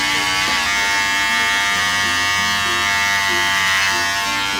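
Electric hair clipper buzzing steadily as it is run over the short hair on the side of the head, cutting an undercut.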